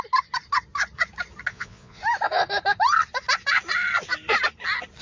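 A young boy laughing hard: a quick run of short, high laughs for about two seconds, then longer laughs whose pitch swings up and down.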